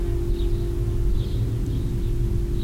selscheid, church, bells
At the Saint-Amand chapelle in Selscheid. The ambience of the small town and the sound of the bells.
Selscheid, Kirche, Glocken
Bei der St. Armand-Kapelle in Selscheid. Die Umgebung der kleinen Ortschaft und das Läuten der Glocken.
Selscheid, église, cloches
À l’église Saint-Amand de Selscheid. L’atmosphère de la petite ville et le son de cloches.
Project - Klangraum Our - topographic field recordings, sound objects and social ambiences